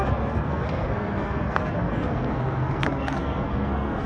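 Steady background noise of a crowded hall with indistinct voices. A short pitched toot comes right at the start, and a few sharp clicks follow about two and three seconds in.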